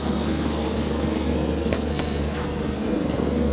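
Steady rushing noise of a bicycle riding over a steel bridge deck, from wind on the bike-mounted microphone and the rolling tyres, with a low hum underneath and a few faint clicks about one and a half seconds in.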